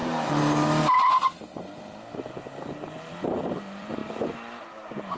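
Subaru BRZ's 2.0-litre flat-four boxer engine revving hard as the car launches away, with a short high squeal about a second in. The engine note drops suddenly after about a second and a half and carries on fainter as the car pulls away down the road.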